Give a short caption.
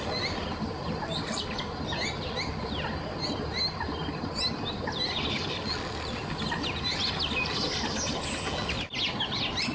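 Small birds chirping: many short, high notes, some rising and some falling, overlapping throughout.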